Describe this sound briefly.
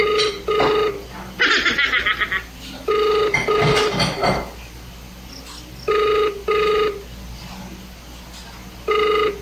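Telephone ringback tone from a mobile phone on an outgoing call.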